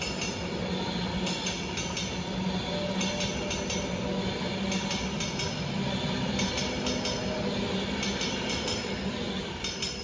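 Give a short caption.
Pendolino electric express train passing at speed.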